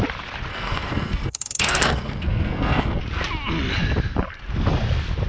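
Strong wind buffeting the camera microphone aboard a small sailboat, a steady low rumble. A short burst of high-pitched noise cuts in about one and a half seconds in.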